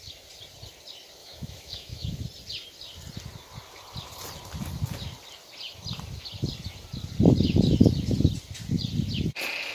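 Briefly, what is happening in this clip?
Handling noise of plastic drip-irrigation tubing being fitted along a wire-mesh cage: scattered light clicks and rustles, with irregular bouts of low rumble.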